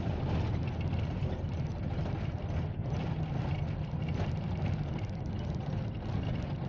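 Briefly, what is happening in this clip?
Minibus driving along a road, heard from inside the passenger cabin: a steady, loud low engine drone with road and wind noise and occasional light rattles.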